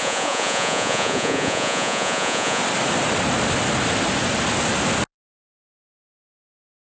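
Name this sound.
ocean surf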